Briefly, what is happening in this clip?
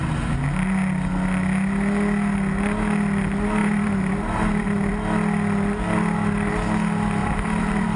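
A radio-controlled racing boat's motor running flat out, heard from on board, with the rush of water under the hull.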